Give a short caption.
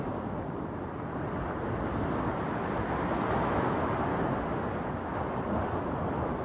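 Surf breaking and washing over a cobble beach.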